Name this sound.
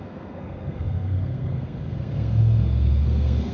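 rumble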